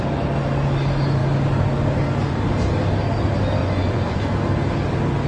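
Steady low mechanical hum under an even hiss: the room tone of an aquarium hall, with its tank pumps and filtration running.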